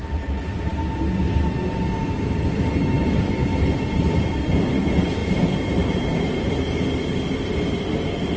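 Singapore MRT electric train running close by, with the low rumble of its wheels on the track and the whine of its electric drive. The whine holds steady early on, then higher tones rise in pitch in the second half as the train's speed changes.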